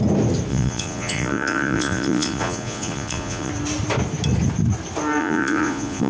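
An animal's long, even-pitched call, heard twice: about a second in and again about five seconds in, with scattered light clicks between.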